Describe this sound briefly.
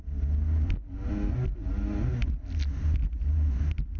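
Yamaha GP1300R jetski's two-stroke engine running at speed over choppy water, with many short knocks from the hull hitting the chop and wind on the microphone.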